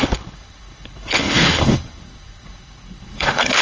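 Close handling noise at the console trim: two short bursts of rustling and scraping, a softer one under two seconds in and a louder one near the end. A faint steady low hum starts with the second burst.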